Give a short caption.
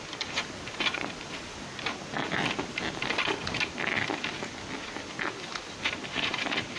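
Young pigeon repeatedly pecking and biting at a hand: a faint, irregular run of quick beak taps and scuffling rustles.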